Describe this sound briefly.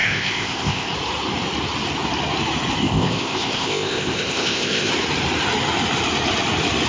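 Fountain jets splashing down into a pond, making a steady rushing hiss of falling water.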